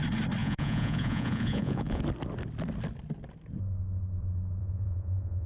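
Wind roar and a rapid run of scraping knocks and cracks from a BMW S1000RR sliding and tumbling down the road after a crash. This dies away about three seconds in, and is replaced abruptly by a steady low droning tone.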